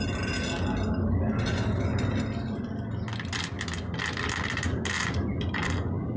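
Small hardened homemade chocolate chips being poured from a glass jar and clattering onto a ceramic tray. A light rattle comes first, then sharper, louder clinks from about two and a half seconds in. The cook points to this crisp sound as showing the chips turned out perfect.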